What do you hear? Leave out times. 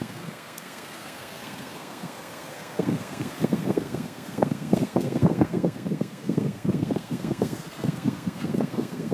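Small waves washing over a rocky shore, with wind buffeting the microphone.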